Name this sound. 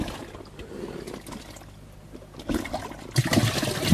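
livewell water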